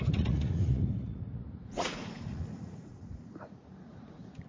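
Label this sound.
fishing rod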